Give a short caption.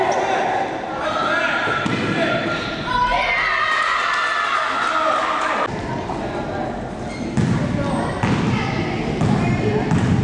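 A basketball bouncing on a hardwood gym floor during play, with players and spectators shouting and talking. The sound echoes around a large hall.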